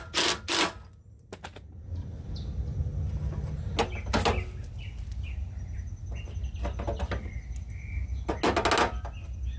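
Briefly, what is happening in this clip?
Clusters of sharp clicks and rattles from hands fitting hardware and hose to an aftermarket transmission cooler mounted against the radiator, over a steady low hum.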